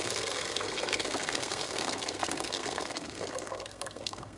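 Hot, kettle-boiled water poured in a steady stream into a non-stick pot, splashing as it fills. The pour thins and fades near the end.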